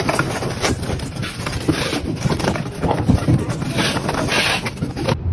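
Hard sawdust charcoal briquettes clicking and knocking against one another as a hand shifts them in a pile. Near the end this cuts off to a low steady hum.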